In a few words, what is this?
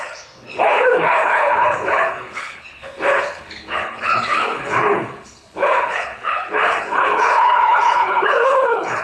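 dog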